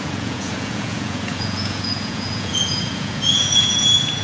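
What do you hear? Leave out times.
Several short, thin, high-pitched animal calls over a steady low rumble of outdoor background noise.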